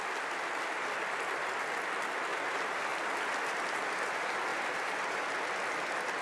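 Congregation in the pews applauding, a steady, even clapping from many hands.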